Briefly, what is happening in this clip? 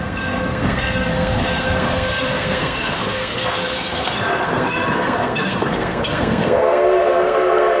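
Steam whistle of Durango & Silverton No. 480, a K-36 2-8-2 steam locomotive, blowing its chime: long, long, short, long, the grade-crossing signal.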